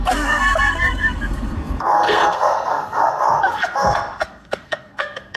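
A person laughing in a quick run of short bursts, followed by a stretch of noise with scattered clicks.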